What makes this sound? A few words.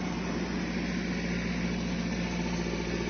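diesel engine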